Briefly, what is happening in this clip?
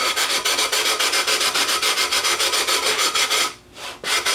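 Hand-sanding wood edges with a sanding block: quick back-and-forth rasping strokes in long runs, with a few short pauses, easing off the sharp edges.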